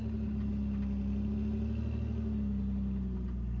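2004 Jeep Wrangler LJ's 4.0-litre inline-six running at low revs under load as it crawls up a rock ledge, its note rising and easing slightly with the throttle.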